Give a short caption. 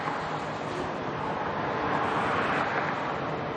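Light rail vehicles running on street track, a steady noise of wheels and motors with no clear events.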